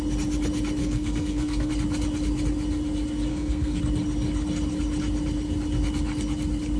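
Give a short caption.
Wax crayon rubbing and scraping on paper in short strokes as a leaf and stem are coloured in, over a steady low hum, with a few light taps.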